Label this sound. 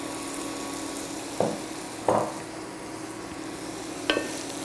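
frying vegetables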